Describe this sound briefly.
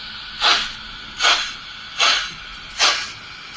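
Sound decoder of a Märklin 37015 H0 model of the Bavarian S 2/6 steam locomotive.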